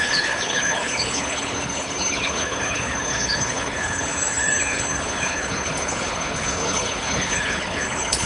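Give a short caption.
Loaded side dump ballast gondolas rolling slowly past on the rails: a steady rumble of wheels and cars with brief high wheel squeals.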